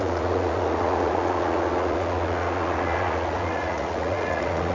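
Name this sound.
ambient noise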